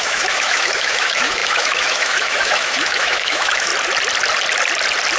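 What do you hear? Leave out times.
Aquarium bubbling: a steady, dense stream of small bubbles, mostly high-pitched, with no pauses.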